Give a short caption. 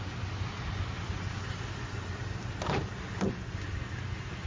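Steady low hum.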